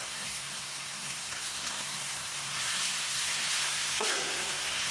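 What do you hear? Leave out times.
Pork and ginger sizzling in a steel wok while a metal spatula stirs and scrapes, its strikes on the wok ringing briefly about a dozen times.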